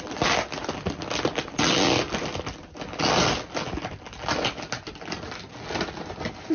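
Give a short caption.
Foil mailer bag and plastic wrapping crinkling and rustling in irregular bursts as it is torn open and unwrapped by hand.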